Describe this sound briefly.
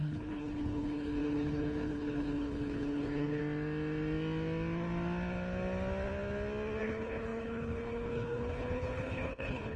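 Yamaha MT-09's three-cylinder engine pulling under way, heard from the rider's seat. Its pitch climbs slowly through each gear and drops sharply at the gear changes, a few times, with steady wind and road noise underneath.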